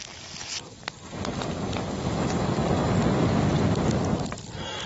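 Campfire crackling with scattered sharp pops. From about one and a half seconds in, a low rushing sound swells up and fades away over about three seconds.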